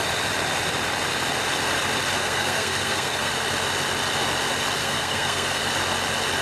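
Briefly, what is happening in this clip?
Small electric bowl chopper's motor running steadily under load, its blades blending chillies, garlic and stock into a smooth liquid purée.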